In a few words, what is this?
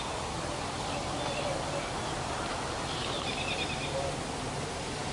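bird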